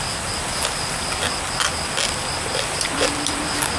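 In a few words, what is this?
chewing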